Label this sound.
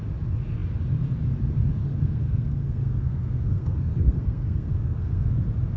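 side-by-side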